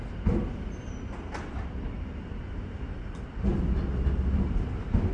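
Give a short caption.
Railway station ambience: a steady low rumble of a train.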